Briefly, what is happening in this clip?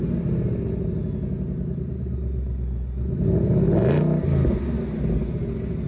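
A 2023 Ford Mustang GT's 5.0-litre Ti-VCT V8 is started from cold through its active-valve quad-tip exhaust.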